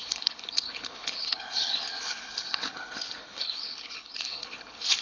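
Small scattered clicks and rattles of a clutch cable's end fitting being handled and worked by hand, with a few louder, sharper clicks near the end.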